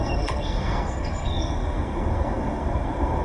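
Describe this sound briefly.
Steady low outdoor rumble.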